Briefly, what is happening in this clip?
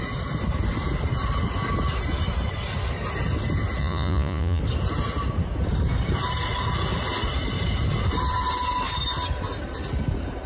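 A train running in a station with its wheels squealing: several high ringing tones over a low rumble.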